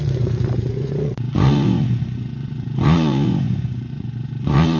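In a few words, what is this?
motorcycle engine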